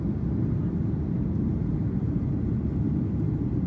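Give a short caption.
Steady low rumble of engine and airflow noise heard inside the passenger cabin of a Boeing 737-800 airliner, even throughout with no changes.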